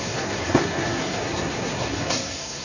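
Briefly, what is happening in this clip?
Automatic toilet-paper production machinery running steadily, a dense mechanical hum with several steady whining tones.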